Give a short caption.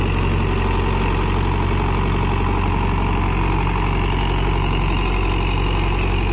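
Mahindra Yuvo 585 Tech Plus 4WD tractor's diesel engine running steadily under load as it pulls a five-tine cultivator through the soil.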